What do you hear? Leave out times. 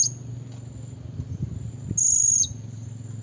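Blue-crowned hanging parrot (serindit) giving short, sharp, very high-pitched calls at irregular intervals.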